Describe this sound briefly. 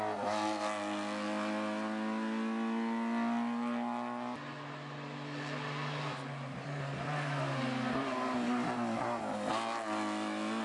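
Small Fiat 500 hill-climb race cars at full throttle. Each engine note climbs in pitch and drops back again and again through its gear changes as the cars go by one after another.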